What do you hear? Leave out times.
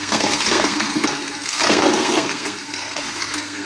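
Vertical slow (masticating) juicer running: a steady motor hum under irregular cracking and crunching as the auger crushes fruit and vegetables.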